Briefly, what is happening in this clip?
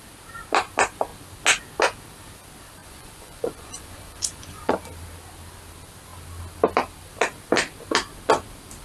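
Silicone pop-it bubbles pressed in one at a time by a finger, each giving a sharp pop. The pops come in short runs of three to six with pauses between.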